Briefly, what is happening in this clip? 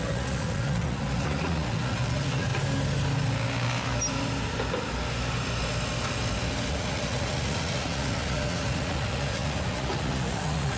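Kobelco hydraulic excavator digging soil: its diesel engine running steadily, the note rising and falling as the arm and bucket work.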